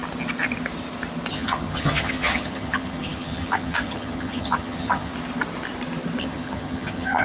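Baby monkey sucking and swallowing juice from a feeding bottle: scattered small wet clicks over a steady low hum. A short pitched call comes near the end.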